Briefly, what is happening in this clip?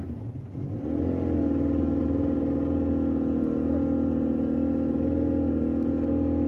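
An engine running.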